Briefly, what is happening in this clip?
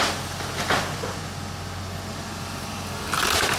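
Heavy equipment tearing down an old wood-frame house: irregular crashes of breaking timber and falling debris over a steady low hum.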